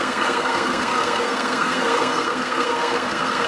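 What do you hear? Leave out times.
A few clicks and knocks.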